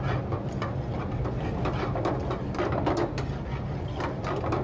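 A metal ladle scraping and clinking against a steel frying pan as thick gravy is stirred over a gas burner: a run of irregular clicks and knocks over a steady low hum.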